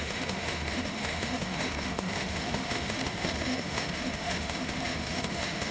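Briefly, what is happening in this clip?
Old Singer treadle sewing machine, converted for Al Aire free-motion embroidery, stitching steadily with a rapid, even needle chatter as the hooped fabric is moved under the needle.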